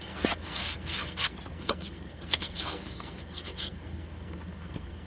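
Paper rustling with light taps and scrapes as the pages and paper pockets of a handmade altered book are handled and turned. The rustling stops about three and a half seconds in.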